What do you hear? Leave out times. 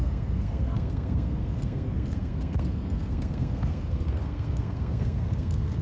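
Youth football being played: faint voices of players and spectators over a steady low rumble.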